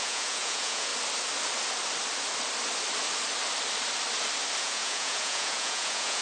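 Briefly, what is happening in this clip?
Small waterfall on a rocky mountain stream, with water pouring over boulders and splashing into a pool in a steady, hissing rush.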